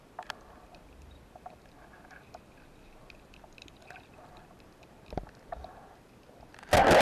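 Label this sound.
speargun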